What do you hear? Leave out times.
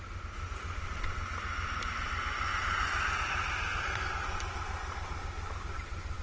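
Motorcycle engine running at low speed, heard as a low rumble with wind on the helmet-mounted camera's microphone.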